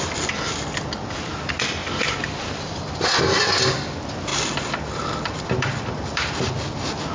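Ratchet wrench and socket working the drain plug on a CVT transmission pan: a few separate sharp clicks, with a louder short rattling scrape about three seconds in as the plug is loosened for draining.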